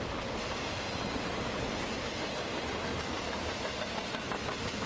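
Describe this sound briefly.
Double-stack container cars of a freight train rolling by: steel wheels rumbling and clacking over the rail joints in a steady, continuous din.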